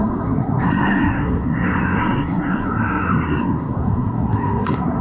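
An animal calling three times, each call about half a second long and about a second apart, followed by a single sharp click near the end.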